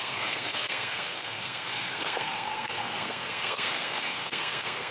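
Outdoor ambience: a steady hiss with faint, repeated high chirps and a few sharp clicks, one about three seconds in and another past four seconds.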